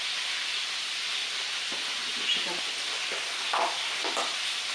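Packaging of a set of freezer bags being handled and opened, rustling and crinkling in a few short bursts over a steady background hiss, the loudest about two-thirds of the way through.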